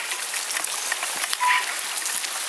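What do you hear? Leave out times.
Steady rain falling on flooded pavement, pattering on standing water.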